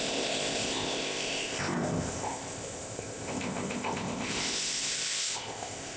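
Steam locomotive letting off steam: a loud hiss lasting about a second, about four and a half seconds in, over a steady background of hiss and rumble. A sharp knock sounds about one and a half seconds in.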